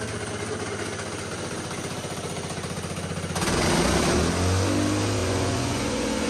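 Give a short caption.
Small single-cylinder petrol engine converted to hydrogen, running on a petrol and hydrogen mix. It idles steadily.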